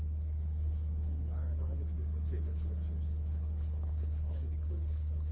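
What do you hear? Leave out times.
Heavy diesel engine idling, a steady low rumble with no change in speed.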